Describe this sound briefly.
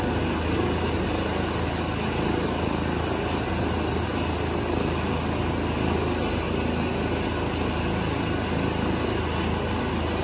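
Airbus Helicopters EC135 twin-turbine police helicopter running steadily on the ground ahead of take-off: a constant turbine whine over rotor and engine noise.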